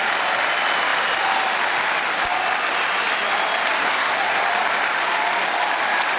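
Large audience applauding steadily, with scattered cheers riding above the clapping.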